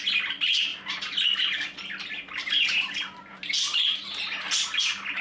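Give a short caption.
Pet budgerigars chattering continuously, with frequent short, sharp squawks.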